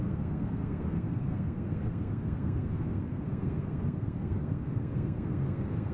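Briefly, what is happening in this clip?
Wind blowing across the camera's microphone: a steady, low, even noise.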